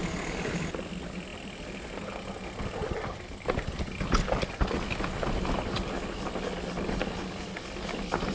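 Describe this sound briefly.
Mountain bike rolling along a dirt forest trail: tyres on dirt and roots with steady rolling noise, and the bike clattering in repeated short knocks over bumps.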